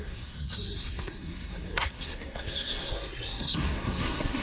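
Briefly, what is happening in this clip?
Songbirds singing.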